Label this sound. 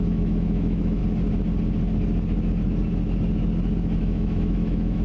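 engine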